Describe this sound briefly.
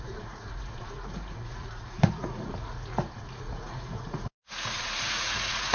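Scattered sharp clinks of a utensil against a cooking pan over a steady low hum.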